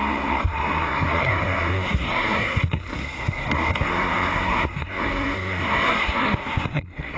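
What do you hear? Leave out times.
Motocross bike's engine revving hard and falling back again and again as it is ridden around a dirt track, heard from a helmet camera, with many sharp knocks mixed in.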